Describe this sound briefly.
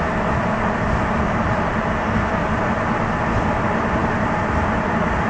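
Sapporo Municipal Subway 9000-series rubber-tyred train running at speed through the tunnel, heard from inside the car as a steady rumble.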